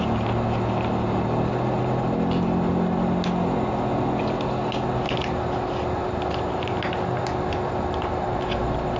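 Bubble wrap and plastic packaging being handled, with scattered sharp crackles and clicks over a steady background hum.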